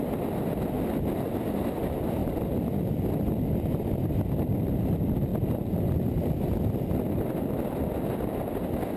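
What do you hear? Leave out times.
Honda CRF250L single-cylinder motorcycle riding at speed: a loud, steady rush of wind on the microphone mixed with engine and road noise.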